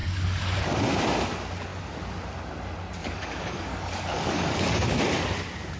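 Small sea waves washing up on a sandy beach, swelling twice, about four seconds apart, over a steady low rumble of wind on the microphone.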